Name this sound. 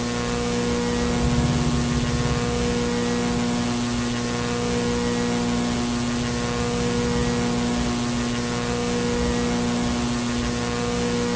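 electrical hum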